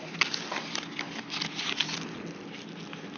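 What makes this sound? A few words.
rustling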